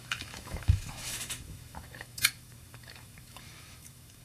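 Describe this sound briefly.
A person sipping a cocktail from a glass and tasting it: faint mouth and swallowing sounds, with a few small clicks and a soft knock.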